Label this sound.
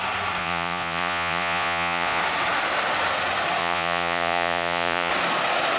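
fire truck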